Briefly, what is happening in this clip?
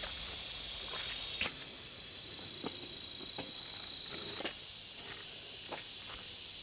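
Insects droning steadily at one high, even pitch.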